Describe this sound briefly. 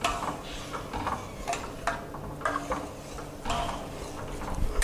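A steel ladle scraping and knocking against a stainless steel pot, stirring a thick rice-flour porridge, in an uneven run of clicks and scrapes.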